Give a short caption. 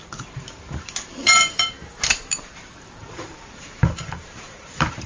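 Metal spoons clinking and scraping against ceramic bowls and plates as food is served.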